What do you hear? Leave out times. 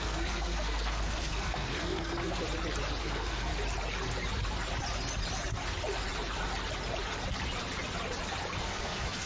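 A steady trickle of flowing stream water.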